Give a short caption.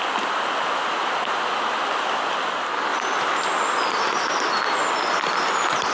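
Steady rain falling in forest: a constant hiss with sharp drops striking wet leaves and moss.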